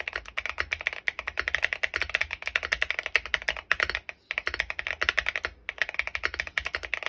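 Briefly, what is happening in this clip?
Typing on a Bakeneko65 mechanical keyboard with lubed Gateron Azure Dragon tactile switches and SA-profile keycaps.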